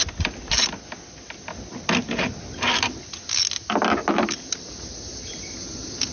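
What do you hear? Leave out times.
Ratchet and socket working the small nuts of a throttle cable bracket in an engine bay: scattered clicks and metallic clinks at an irregular pace, with a few louder clatters of tool on metal.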